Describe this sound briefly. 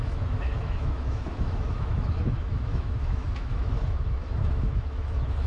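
Wind buffeting the microphone of a camera riding on a moving bicycle, a heavy, gusty rumble, mixed with tyre and road noise that swells a few times.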